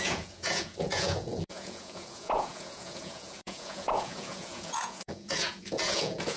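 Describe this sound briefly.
Metal spatula scraping and clanking against a wok as vegetables are stir-fried, in irregular strokes.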